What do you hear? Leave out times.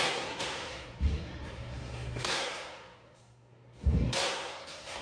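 Sledgehammer blows smashing objects on a wooden stump block: a long run of heavy, irregular impacts with crashes and clatter of breaking debris. A steady low hum runs underneath for much of it.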